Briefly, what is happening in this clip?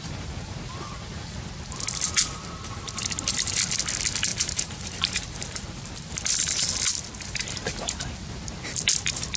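Blocks of dry instant noodles being broken apart by hand, crackling and crunching in about five bursts.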